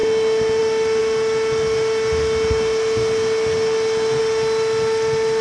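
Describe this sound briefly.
Shop vac motor running with a loud, steady whine over a rushing air noise as its hose sucks debris from the bottom of a hot tub cabinet.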